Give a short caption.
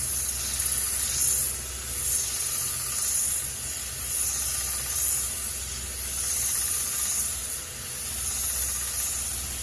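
Belt grinder running with a steady motor hum while the bit of a double-bit axe is pressed to the belt to sharpen it: a harsh grinding hiss in three long passes, with two short breaks where the steel is lifted off the belt.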